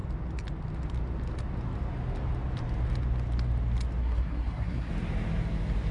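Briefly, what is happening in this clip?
Steady low rumble of road traffic, with scattered sharp little clicks from a cat eating dry kibble out of a steel dish.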